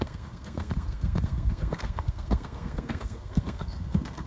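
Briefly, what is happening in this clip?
Hoofbeats of a ridden horse moving at pace over soft dirt arena footing.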